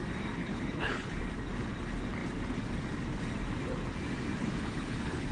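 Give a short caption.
Steady low rumble of railway station ambience on a platform.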